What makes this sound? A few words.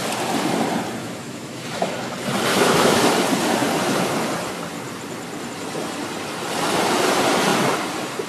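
waves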